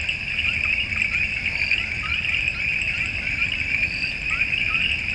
Soundscapes > Nature
Otra noche de grillos y ranas (Another night of crickets and frogs)
Otra noche de grillos y ranas cerca de la laguna, en La Matera, el 8 de abri de 2025, carca de las 11 y 43 pm. El registro fue realizado con ZOOM H6, usando la cápsula MS (Mid-Side). Luego fue editado con Audacity 3.7.3. Another night of crickets and frogs near the lagoon, in La Matera, on April 8, 2025, around 11:43 pm. The recording was carried out with ZOOM H6, using the MS (Mid-Side) capsule. It was then edited with Audacity 3.7.3. Hay en el corazón humano una generación perpetua de pasiones; de suerte, que la ruina de una es casi siempre el principio de otra. Reflexiones o sentencias y máximas morales de M. el duque de La Rochefoucauld (1824) - Narciso Alvaro. Reflexión: Retrata al corazón -metáfora del alma humana- como un hervidero perpetuo, un manantial que no cesa de brotar deseos, afectos, apegos, envidias o esperanzas, en un ciclo sin descanso ni redención… La pasión, en esta sentencia, no se extingue, solo se transforma.
Environment, Abasto, Nature, Crickets, Night, Ranas, Ambience, Laguna, Cricket, Birds, Lagoon, Frogs